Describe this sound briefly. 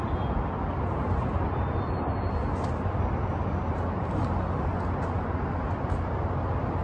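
Steady low outdoor rumble with a few faint, short high chirps now and then.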